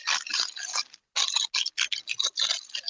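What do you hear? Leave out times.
Clear plastic packaging crinkling and crackling in quick, irregular clicks as it is unwrapped by hand from a small cutter.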